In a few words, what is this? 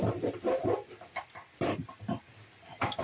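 cordless tool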